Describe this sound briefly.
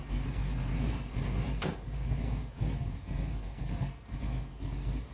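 1979 Chevrolet Camaro Z28's rebuilt V8 idling, loud, with an uneven, pulsing beat.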